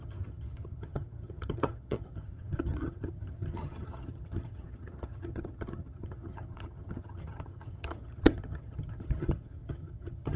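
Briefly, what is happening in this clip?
Cardboard pieces being handled and worked: scattered light taps, scrapes and rustles.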